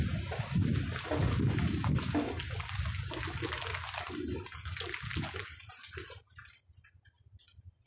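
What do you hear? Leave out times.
Rain falling and water splashing close by in irregular surges.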